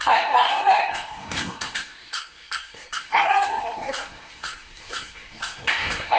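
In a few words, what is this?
toy dog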